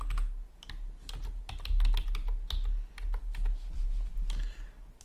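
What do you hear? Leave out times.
Typing on a computer keyboard: two runs of quick keystrokes.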